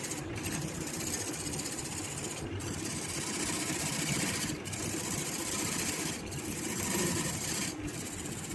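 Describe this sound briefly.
Wood lathe spinning a wood-and-blue-epoxy blank while a hand-held turning tool cuts it.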